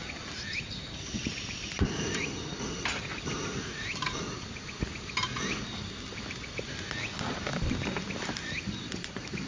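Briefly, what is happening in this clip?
Outdoor evening ambience with insects trilling steadily and scattered short chirps. A few sharp clicks of handled camping gear break in.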